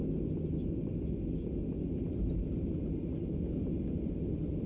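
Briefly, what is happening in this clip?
Cabin noise of a Boeing 737-800 rolling out after landing: a steady low rumble of its CFM56 engines and wheels on the runway as the jet slows and turns off.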